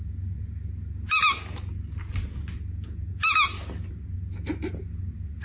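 Squeaky dog toy squeezed three times, one short high squeak about every two seconds.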